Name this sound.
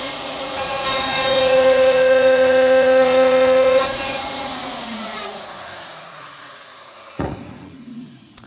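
router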